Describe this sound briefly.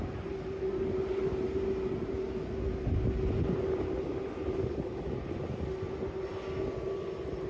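Airbus A380 jet engines running at low taxi power.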